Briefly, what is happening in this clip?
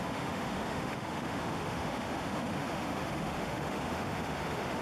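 Waterfall rushing steadily down smooth sloping rock slabs, a continuous loud wash of water.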